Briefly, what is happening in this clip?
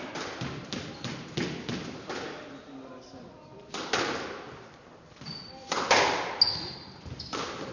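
Squash rally.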